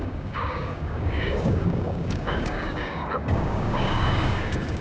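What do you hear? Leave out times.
F/A-18 fighter jet's engines and rushing air, heard from inside the cockpit during a fast low-level flight, as a deep steady roar with a few sharp cracks.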